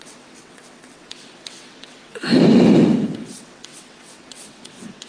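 Chalk scratching and tapping on a blackboard while lines are drawn, heard as faint, scattered short ticks. About two and a half seconds in, a much louder rush of noise lasts about a second.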